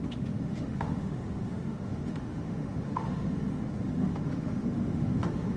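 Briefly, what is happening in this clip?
Tennis ball struck back and forth with rackets in rallies.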